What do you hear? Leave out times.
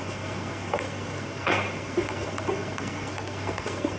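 Day-old Wäller puppies suckling at their mother's teats: many small, irregular wet smacking clicks.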